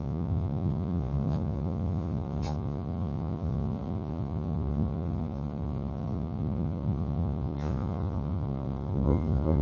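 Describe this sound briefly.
Steady low rumble of a passenger train running on the rails, heard from inside the carriage.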